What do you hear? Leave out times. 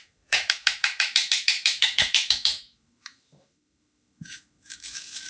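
A pointed metal tool scraping and crumbling pressed eyeshadow powder in its plastic palette, with soft crunches and scratches.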